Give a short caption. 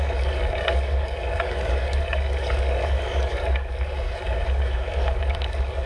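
Loud, steady low rumble of wind and road vibration on the microphone of a camera mounted on a road bike's handlebars while riding, with scattered small clicks and rattles.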